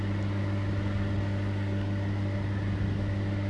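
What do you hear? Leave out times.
Steady low mechanical hum of kitchen equipment running, an even drone that holds without change.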